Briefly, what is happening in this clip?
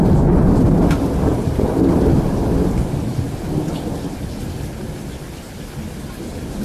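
Thunder.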